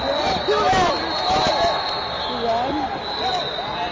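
Wrestling on a mat in a large hall: shoes squeak in short chirps and bodies thud against the mat a few times, with voices in the background.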